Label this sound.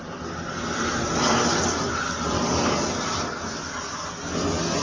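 machine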